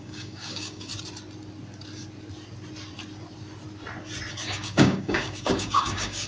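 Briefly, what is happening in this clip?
Yalong oil pastel scratching and rubbing on paper as an area is coloured in, faint.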